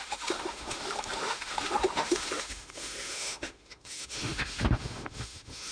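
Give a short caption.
Water poured from a metal pitcher into a metal basin, splashing and trickling over a hand, in several pours with pauses between them and a few sharp knocks of metal vessels.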